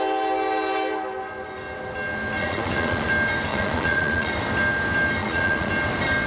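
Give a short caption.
Freight train led by two GE AC4400CW diesel locomotives sounding its horn in three blasts.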